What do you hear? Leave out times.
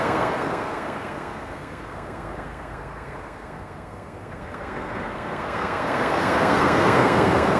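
Small waves breaking and washing up the shore.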